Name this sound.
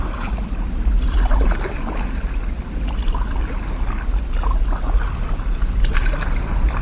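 kayak paddling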